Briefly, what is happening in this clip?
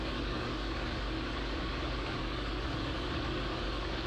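Light bushplane's engine and propeller droning steadily in cruise flight, heard from inside the cockpit during a gentle right-hand turn.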